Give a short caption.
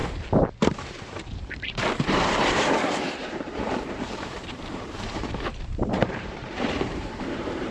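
Wind buffeting an action camera's microphone while riding down a groomed ski slope, with edges scraping over packed snow.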